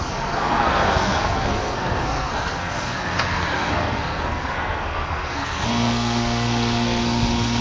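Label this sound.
motor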